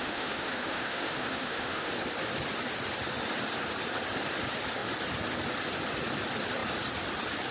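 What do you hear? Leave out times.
Waterfall pouring into a rock pool: a continuous, even rush of falling water.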